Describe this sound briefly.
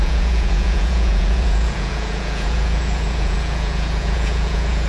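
Forklift engine running under load as it lifts and carries a truck cab, a steady low drone whose level steps down and back up a few times.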